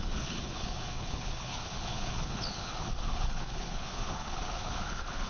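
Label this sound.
wind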